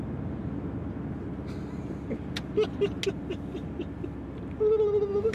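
Steady engine and road rumble inside a moving car's cabin. A few short clicks come around the middle, and a brief held voice sound near the end.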